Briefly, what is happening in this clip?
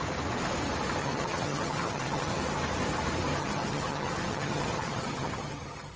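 Heidelberg-Stahlfolder TH 82/644 buckle folding machine running: a steady mechanical rush of rollers and paper sheets feeding through the folding units, over a low hum with faint regular ticking.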